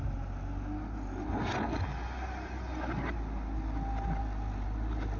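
Tata Hitachi hydraulic excavator's diesel engine running steadily under load while digging and lifting a bucket of soil, with a sharp scrape or clatter about two seconds in and a lighter one about a second later.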